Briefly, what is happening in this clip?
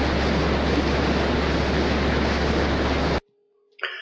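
Swollen, fast-flowing Ganges rushing past.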